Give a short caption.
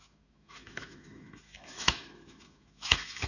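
Pages of a small tarot guidebook being leafed through: soft paper rustles with a few sharp taps.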